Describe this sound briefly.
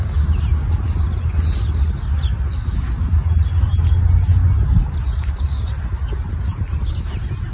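Wind rumbling on the microphone across an open field, with small birds chirping, many short high chirps scattered throughout.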